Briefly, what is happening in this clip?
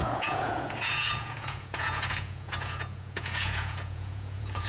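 Scattered sharp metal clinks and taps as a screwdriver and small parts knock against a Rochester 4-Jet carburetor throttle body and a sheet-metal bench top while the throttle valve screws are being removed.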